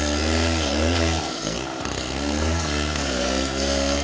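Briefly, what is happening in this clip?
Stihl chainsaw ripping lengthwise along a log.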